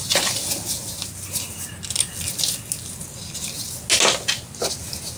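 Handling noise: gloves rustling and light clicks as a small wooden-handled screwdriver is set down on and picked up from a wooden bench, with one sharper knock about four seconds in.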